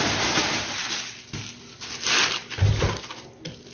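Cardboard box and plastic-wrapped packages being handled: rustling and crinkling, with a couple of soft knocks about two and three seconds in.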